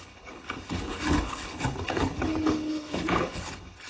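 Cardboard packaging and paper booklets being handled: uneven scraping and rustling of cardboard, with a sharp knock a little past three seconds in.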